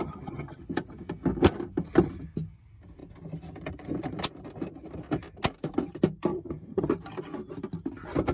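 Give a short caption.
Hard plastic glove box parts in a Toyota Tundra clicking, knocking and rubbing as they are pulled and handled, with many sharp clicks.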